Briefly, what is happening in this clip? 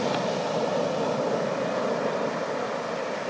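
Ocean waves breaking at a heavy shorebreak: a continuous rushing wash that swells into several louder surges as successive waves crash and run up the beach.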